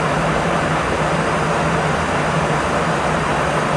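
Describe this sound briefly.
Steady drone of a KC-135 Stratotanker's engines and airflow heard inside the boom operator's pod, with a constant low hum.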